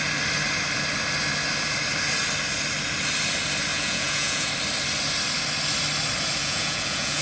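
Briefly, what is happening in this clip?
A radio-controlled scale Alouette II helicopter runs steadily, with engine and rotor noise, as it hovers low and settles onto the grass.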